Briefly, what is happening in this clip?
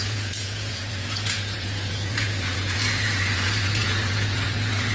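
Two pull-back toy battle cars.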